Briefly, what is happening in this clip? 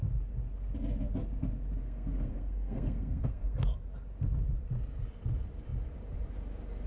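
Inside the cab of a Toyota Hilux Surf crawling over wet rock.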